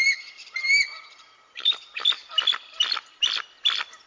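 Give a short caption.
Bald eagle giving alarm calls at an intruding eagle overhead: bursts of loud, high, sharp chirping and chattering notes, some rising in pitch, in fast runs.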